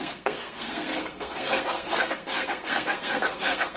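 Hand-held steel scraper drawn over the carved arch of an archtop guitar back in quick, repeated short strokes, each a dry rasp as it shaves wood off, the fine thinning work on the plate.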